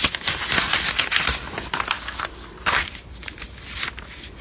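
Glossy pages of a newspaper coupon insert being handled and turned, a run of sharp paper crinkles and snaps, busiest in the first three seconds and dying away near the end.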